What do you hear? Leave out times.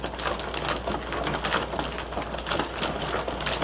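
Hand-cranked wooden model running, its wooden chain, sprockets, peg gears and wooden ball bearings clattering with fast, dense clicking.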